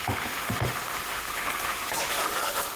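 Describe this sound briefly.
Chopped onions, green onions and bell peppers sizzling in melted butter while a metal spoon stirs them, with several sharp scrapes and knocks of the spoon against the pan.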